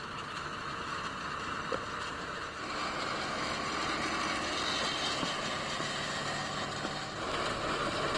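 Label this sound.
combine harvester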